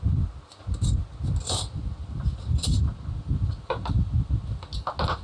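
Thin steel E-I laminations of a small 12 V, 2 A transformer core clicking and scraping against each other as they are pulled out of the core by hand. The clinks come irregularly, over low thumps of handling.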